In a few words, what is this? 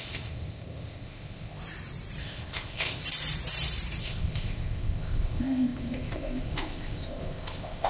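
clothes hangers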